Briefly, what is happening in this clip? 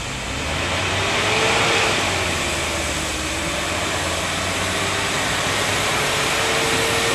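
Heavy diesel vehicles taking a steep hairpin bend.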